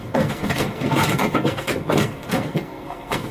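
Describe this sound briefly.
A dog splashing and pawing at the water in a plastic kiddie pool: irregular splashes and sloshes throughout.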